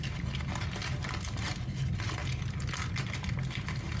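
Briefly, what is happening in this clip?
Pleated origami paper rustling with many small, faint, irregular crackles as it is folded and pressed into shape by hand.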